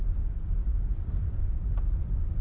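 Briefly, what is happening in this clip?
Car driving along a road: a steady low rumble of engine and tyre noise.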